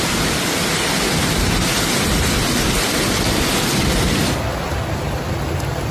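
Heavy rain pouring down, a dense steady hiss with low rumbling swells. It cuts off abruptly about three-quarters of the way through, giving way to a quieter, duller steady noise with a low hum.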